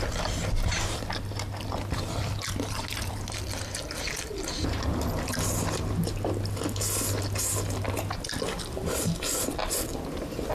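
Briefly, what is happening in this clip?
Close-up mouth sounds of two people eating spicy noodles and fried dim sum: steady wet chewing, slurping of noodles and small crunches, with a few louder bites.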